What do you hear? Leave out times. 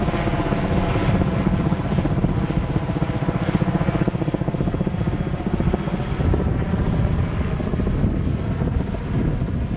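Sikorsky S-58 helicopter flying low overhead and on past, its engine and rotor running steadily.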